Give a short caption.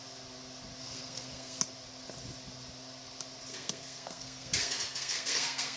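Steel-rod frame work with a steady hum underneath and occasional sharp clinks of metal.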